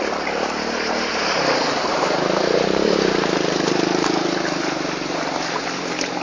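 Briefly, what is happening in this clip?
Floodwater sloshing and splashing on a flooded road.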